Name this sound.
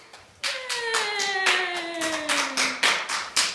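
clapping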